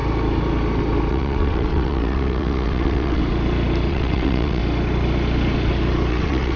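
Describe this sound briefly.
Yamaha Mio automatic scooter running steadily while being ridden along a rough rural path, its engine mixed with wind and road noise on the microphone.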